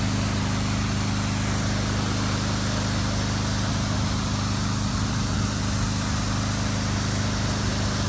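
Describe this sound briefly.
Generac 2500 PSI pressure washer's 6-horsepower gas engine running steadily, with the high-pressure jet from the wand hissing against concrete.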